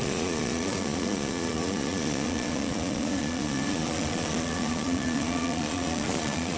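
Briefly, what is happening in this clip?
Bano Premac 22-70 Hydro hydraulically driven single-shaft shredder and its feed conveyor running loud and steady while shredding copper transformer coils, with several steady whining tones over a dense rumble and a few sharp metallic clicks.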